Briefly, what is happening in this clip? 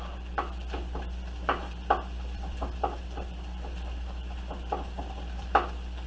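Chef's knife mincing ginger on a bamboo cutting board.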